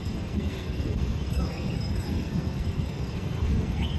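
Busy outdoor ambience: a steady low rumble with faint, indistinct voices in the background.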